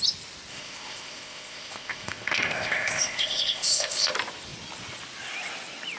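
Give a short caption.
Scattered sharp clicks and clacks as .243 cartridges are pressed into the Savage Axis II's detachable box magazine and the rifle and scope are handled.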